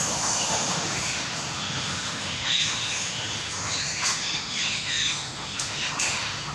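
Outdoor ambience: a steady background hiss with a few faint short chirps, and three sharp clicks in the second half.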